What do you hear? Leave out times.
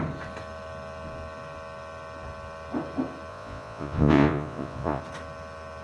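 Steady hum of a running gas-fired steam boiler, broken by several sharp knocks and thumps.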